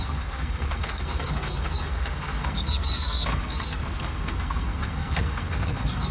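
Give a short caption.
Young chicks peeping in short, high chirps, over and over at irregular intervals while they peck at an ear of corn, over a steady low rumble.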